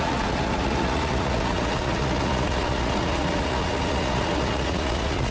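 FPV quadcopter's motors and propellers running in flight, heard through the onboard camera's microphone as a loud, steady rushing noise with a whine that holds a nearly constant pitch.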